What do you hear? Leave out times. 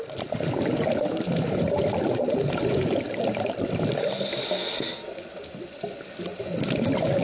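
Scuba regulator breathing recorded underwater.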